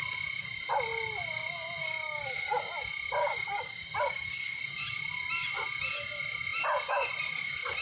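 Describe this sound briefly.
Night countryside ambience: a steady high trilling of insects, with scattered short barks and yelps from distant dogs.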